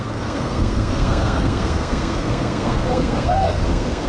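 Ocean surf washing onto the beach with wind on the microphone, a steady noise with a deep low rumble.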